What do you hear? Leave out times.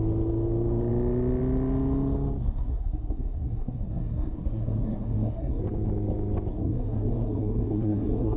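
Honda CBX750 cafe racer's inline-four engine pulling along a lane, its note climbing in each gear and dropping away at each shift or roll-off, several times over. Constant wind rush on the bike-mounted microphone.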